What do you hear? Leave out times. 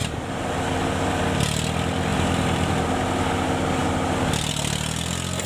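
Kubota combine harvester's diesel engine running hard under load while its tracks are stuck in deep mud, the revs falling and rising again several times as it tries to crawl out.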